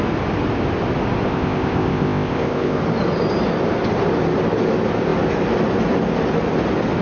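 Electric locomotive moving slowly alongside passenger carriages at a station platform, a steady running rumble with a brief faint high squeal a little after two and a half seconds in.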